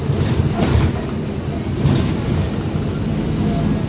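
Scania OmniCity double-decker bus under way: its five-cylinder diesel engine giving a steady low drone, mixed with road and body noise heard inside the upper deck, with brief louder swells about one and two seconds in.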